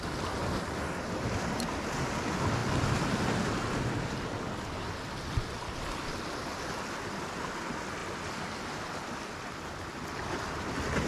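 Small sea waves washing and breaking over the rocks of a jetty, swelling a couple of times, with wind buffeting the microphone and one short knock about halfway through.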